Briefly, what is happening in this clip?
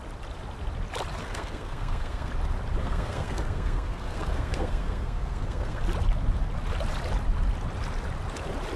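Water rushing and splashing along a passing container ship's hull and bow wave, over a low rumble that swells and eases.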